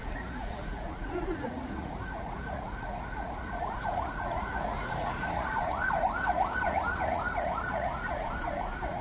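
Emergency vehicle siren in a fast yelp, its pitch swooping up and down about three times a second, growing louder to a peak about two-thirds of the way through.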